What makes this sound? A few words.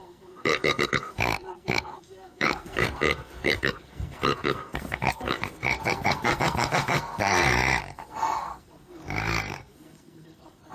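squeaky toy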